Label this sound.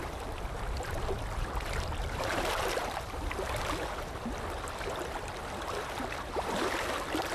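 stream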